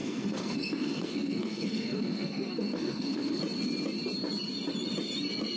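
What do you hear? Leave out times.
LHB passenger coaches rolling past close by, the wheels clacking in a steady rhythm over a continuous rumble.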